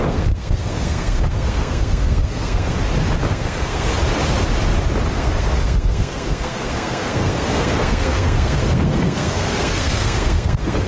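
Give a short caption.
Wind buffeting the microphone over the rush of water and spray past the hulls of the maxi trimaran Banque Populaire V sailing fast through rough sea.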